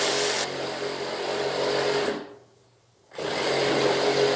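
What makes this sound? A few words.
reciprocating saw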